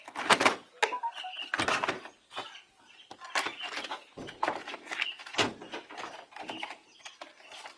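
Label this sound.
washing machine panel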